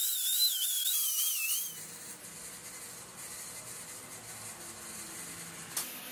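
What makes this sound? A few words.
welder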